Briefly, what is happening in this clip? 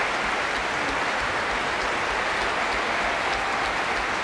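Concert-hall audience applauding steadily, a dense and even clapping.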